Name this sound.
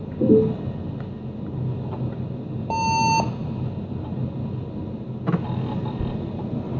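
computer beep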